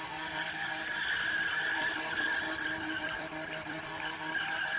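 Car tyres squealing in one long, unbroken, loud screech as the car spins donuts on asphalt, dipping slightly about three and a half seconds in.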